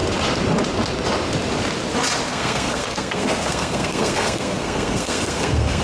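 A large apartment-building fire being fought with hoses: a steady rushing hiss with frequent irregular crackles and snaps.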